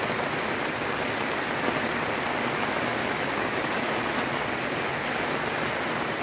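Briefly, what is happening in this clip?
Heavy rain falling steadily in a dense, even hiss that holds the same level throughout.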